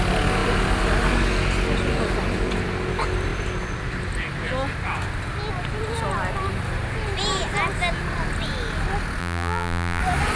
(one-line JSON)
{"title": "內湖區湖濱里, Taipei City - soundwalk", "date": "2014-03-19 19:15:00", "description": "Walking along the lake, People walking and running, Traffic Sound, Frogs sound\nBinaural recordings", "latitude": "25.08", "longitude": "121.58", "altitude": "10", "timezone": "Asia/Taipei"}